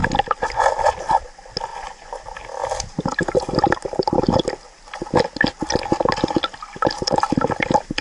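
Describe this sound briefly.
Underwater sound of a shallow, rocky mountain stream: muffled gurgling of moving water with many irregular clicks and knocks.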